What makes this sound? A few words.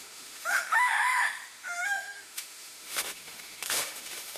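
rooster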